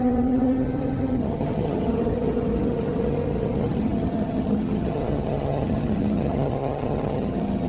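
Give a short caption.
BMW S1000RR inline-four engine and exhaust heard from the rider's seat.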